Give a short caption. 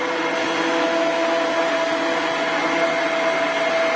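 Stick blender running steadily in a large stainless steel pot of soap batter, mixing in freshly added clay at light trace: a continuous motor hum and whine over the churning.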